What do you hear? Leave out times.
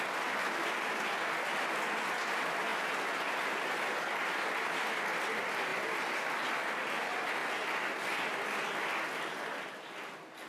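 Audience applauding.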